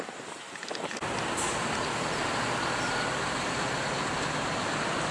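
Steady expressway traffic noise, the even sound of passing vehicles, cutting in suddenly about a second in and running on unchanged.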